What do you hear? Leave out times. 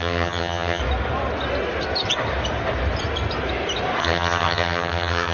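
Live arena sound of an NBA game: a basketball being dribbled on the hardwood court under a steady crowd din, with many short sharp squeaks and clicks scattered throughout.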